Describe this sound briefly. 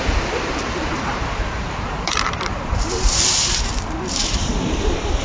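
Beach pebbles clicking and rattling as a hand sifts through shingle.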